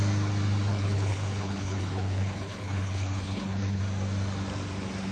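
A steady low motor hum, a machine or engine running without letting up.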